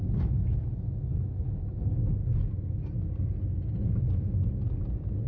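Steady low rumble of a car in motion heard from inside the cabin: engine and tyre noise on the road, with a few faint ticks.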